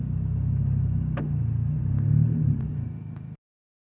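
A steady low rumble with a single faint click, which cuts off abruptly to dead silence about three and a half seconds in.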